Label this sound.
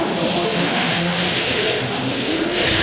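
voices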